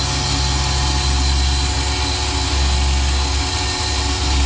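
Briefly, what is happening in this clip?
Home-built CNC milling machine cutting aluminium with an end mill: the spindle and cut run steadily.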